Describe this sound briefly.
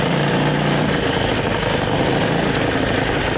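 Two Tillotson small engines of a home-built go-kart running under throttle, their note rising and falling a little as the kart drives along a gravel trail, with tyre and gravel noise.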